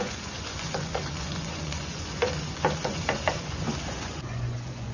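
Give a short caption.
Eggplant and egg omelette mixture sizzling as it fries in oil in a nonstick pan, with a utensil scraping and tapping the pan as the mixture is pressed and spread.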